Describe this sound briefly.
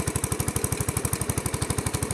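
Riding lawn tractor's small engine running steadily while the tractor drives along, with a rapid, even beat of exhaust pulses.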